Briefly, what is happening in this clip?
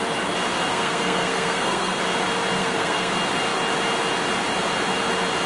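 EF64 electric locomotive standing with its cooling blowers running: a steady whirring hum with a low drone and a mid-pitched tone that drops out briefly a couple of times.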